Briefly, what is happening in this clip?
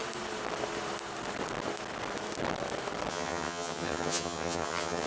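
Snowmobile engine running under way, heard from the rider's helmet-mounted camera, its pitch wavering slightly.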